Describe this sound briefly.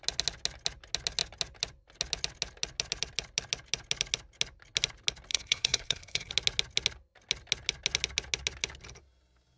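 Typewriter being typed on.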